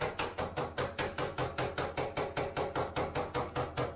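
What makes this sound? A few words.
knocking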